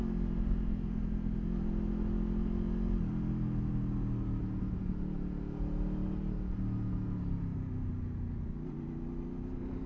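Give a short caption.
Motorcycle engine running under way, its revs falling and rising with gear changes and throttle, over a low wind rumble on the microphone.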